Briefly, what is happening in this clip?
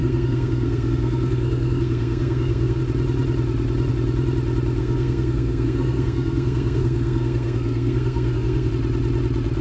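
Suzuki Impulse scooter's single-cylinder four-stroke engine idling steadily at an even pitch, with no revving.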